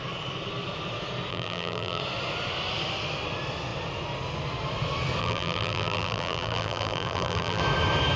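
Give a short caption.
Airbus A320 jet engines spooling up to take-off thrust.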